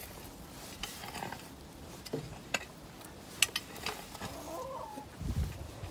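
Chickens clucking in the coop, with a long-handled hoe scraping through the dirt floor and a couple of sharp clicks just past the middle.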